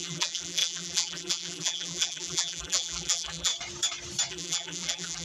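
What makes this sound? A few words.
power hammer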